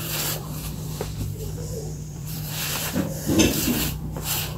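Paintbrush strokes scrubbing back and forth on paper, a run of short scratchy rubs over a steady low hum, with a soft bump about three and a half seconds in.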